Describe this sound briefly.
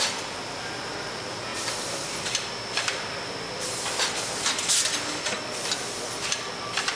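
Vertical form-fill-seal bagging machine running: a steady mechanical din broken by repeated sharp clacks at uneven intervals as its sealing jaws and carriages cycle.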